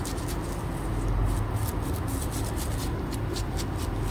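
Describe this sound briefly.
Shaving brush working thick lather over a man's face, a soft crackling, swishing sound of bristles and foam, over a low steady hum.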